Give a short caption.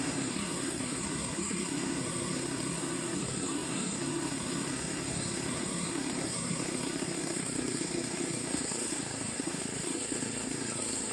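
Single-cylinder 10 hp Briggs & Stratton lawn tractor engine running on a newly fitted one-piece Flo-Jet carburetor.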